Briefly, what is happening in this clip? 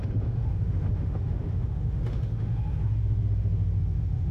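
Harley-Davidson motorcycle engine running at riding speed.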